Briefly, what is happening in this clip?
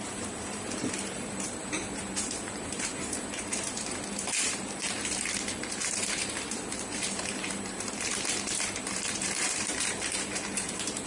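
Plastic packaging crinkling as a small wrapped packet of hardware is handled and opened by hand.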